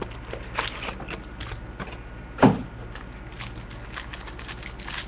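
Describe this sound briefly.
A box of football trading cards being opened: packaging crinkling and tearing.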